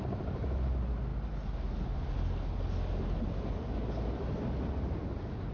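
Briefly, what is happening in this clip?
Wind buffeting the microphone over the wash of sea waves, the surf noise swelling up a few times.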